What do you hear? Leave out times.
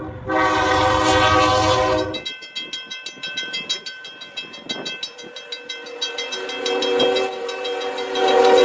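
A diesel locomotive's multi-chime air horn sounds a series of blasts, long, long, long, short, long, over the low rumble of the train: the warning for a grade crossing.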